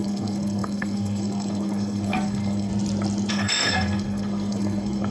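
Chicken curry simmering in a metal pot with a faint steady crackle, while a silicone spatula stirs it, with a brief scrape against the pot at about two and a half seconds and a louder one at about three and a half seconds. A steady low hum runs underneath.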